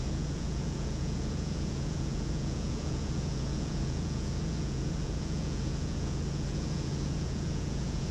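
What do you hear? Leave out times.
Helicopter in flight, its engine and rotors giving a loud, unchanging drone with a steady low hum underneath.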